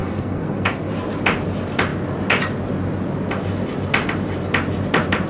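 Chalk writing on a blackboard: about a dozen short, irregular taps and strokes of the chalk against the board.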